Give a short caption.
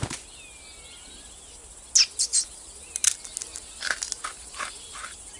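Summer field ambience of a steady insect and cricket hiss with a few faint bird chirps.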